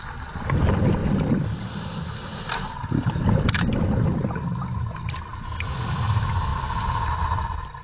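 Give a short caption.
Scuba diver breathing through a regulator underwater.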